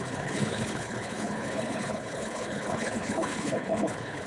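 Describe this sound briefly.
Rostock delta 3D printer printing, its stepper motors whirring and buzzing continuously as the hotend moves across the layer, the tones shifting as the moves change.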